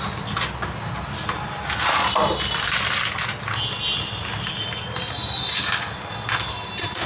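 Kitchen handling noises: scattered clicks and knocks with some rustling, two sharper knocks standing out, about two and a half seconds in and near the end.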